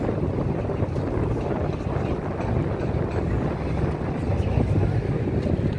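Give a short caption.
Classic Chevrolet C10 pickup running an autocross cone course, its engine revving up and falling back between corners. The tires squeal several times in the turns.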